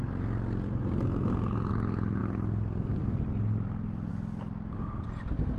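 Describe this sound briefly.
Kawasaki Ninja 400 motorcycle engine idling.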